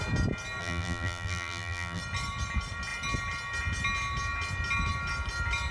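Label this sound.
train horn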